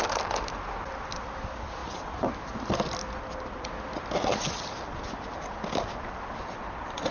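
Cardboard boxes and plastic wrapping being handled on a tabletop: scattered rustles, scrapes and light knocks, a few seconds apart.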